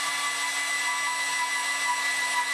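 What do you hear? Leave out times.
Milwaukee HD18 BS 18 V cordless bandsaw cutting through a 20 mm square steel bar.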